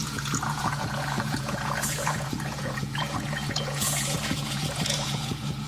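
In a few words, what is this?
liquid pouring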